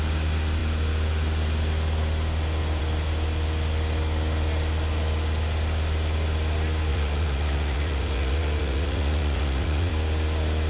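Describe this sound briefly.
Light plane's single piston engine and propeller running steadily, heard from inside the cabin as the aircraft climbs out after takeoff. There is a strong, even low drone with no change in pitch or level.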